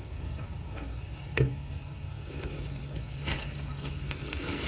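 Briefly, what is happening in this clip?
Steady high insect drone throughout, with scattered knocks and rustles as a steel cant hook grips and shifts a log in the brush.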